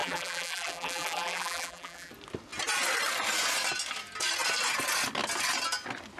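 Several metal shovels scooping and scraping dry, gravelly soil and tossing it into a planting hole, a gritty scraping in long bursts with a pause about one and a half seconds in.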